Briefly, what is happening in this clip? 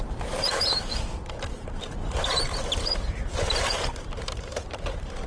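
Tracks and blade of a Bruder CAT toy bulldozer pushed by hand through wet sand.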